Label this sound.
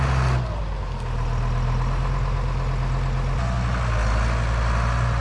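tractor engine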